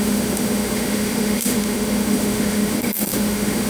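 Nylon zip ties being handled and threaded through one another, with a faint click about one and a half seconds in and a quick run of clicks near the end, over a steady low hum of room tone.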